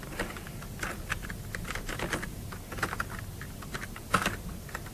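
Typing on a computer keyboard: a run of irregular key clicks, with one louder keystroke near the end.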